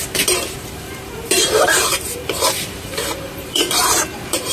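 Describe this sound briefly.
Metal spatula scraping and knocking against a metal wok as egg curry is stirred, in short irregular strokes.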